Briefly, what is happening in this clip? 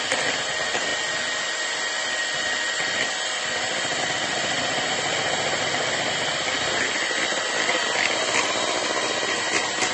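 Electric hand mixer running steadily, its beaters whipping cream that is still thin and runny.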